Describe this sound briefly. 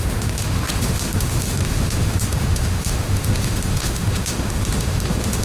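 Rain and fireplace ambience: a steady low rumble and hiss of rain under irregular sharp pops and crackles of burning wood, a few louder snaps standing out.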